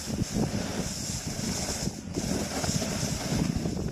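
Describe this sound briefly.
Snowboard sliding over snow: a continuous rough scraping rush from the board on the snow, with wind buffeting the board-mounted microphone, rising and falling unevenly.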